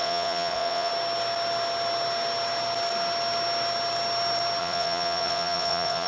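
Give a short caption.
Shark upright vacuum cleaner running with a steady high motor whine.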